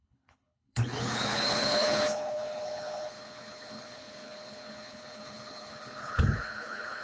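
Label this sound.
vacuum cleaner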